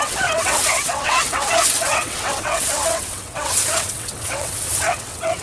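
A pack of beagles baying on a rabbit's trail: quick, overlapping yipping cries, thick at first and thinning out over the last few seconds.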